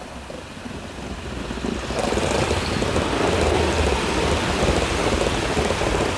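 Gauge 1 model train of coaches running past at track level, its wheels rolling on the rails as a noisy rumble that grows louder about one and a half seconds in as the coaches come close.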